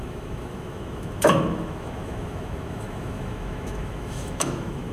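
Two metal clunks from the headstock control levers of an Acer 1440V lathe being shifted: a loud one about one and a half seconds in that rings briefly, and a lighter one near the end, over a steady hum.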